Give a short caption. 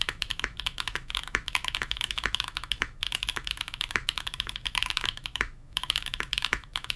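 Mechanical keyboard typing: a Mikeneko65 with stock Gateron Baby Kangaroo tactile switches on an FR4 plate, with JTK keycaps. A few single presses.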